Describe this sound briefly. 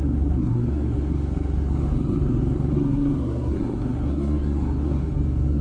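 Suzuki V-Strom 650's V-twin engine running under way on the road, its pitch rising and falling with the throttle.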